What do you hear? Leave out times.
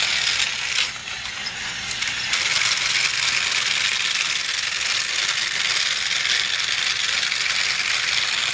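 Motorized Trackmaster toy train running on plastic track.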